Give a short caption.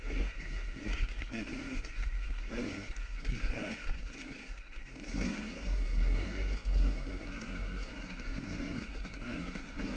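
KTM 300 XC two-stroke dirt bike engine revving up and down under hard riding on a rough trail, the throttle opening and closing constantly.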